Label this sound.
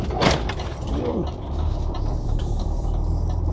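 truck engine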